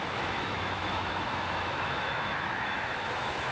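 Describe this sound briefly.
Airbus A380's four jet engines running with a steady rush of noise and a faint, even whine as the airliner rolls along a wet runway, throwing up spray from its wheels.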